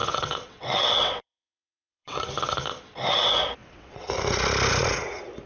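Sharp, gasping breath sounds come in pairs, a shorter breath then a louder one, and the pair repeats twice. About four seconds in, a longer rush of hissing noise lasts a little over a second.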